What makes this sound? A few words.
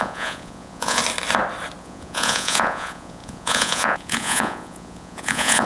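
knife chopping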